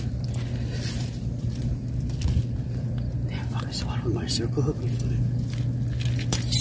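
Light clicks and scrapes of a hoop net and fishing line being handled on pavement around a landed striped bass, over a steady low hum, with a sharp click near the end.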